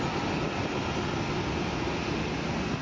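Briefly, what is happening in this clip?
Boeing 747-8 freighter's four GEnx jet engines at takeoff thrust, making steady, loud noise through the takeoff roll, liftoff and climb-out.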